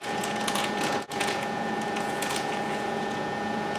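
Thin plastic bag crinkling and rustling irregularly as it is pulled open and lifted off, over a steady electrical hum.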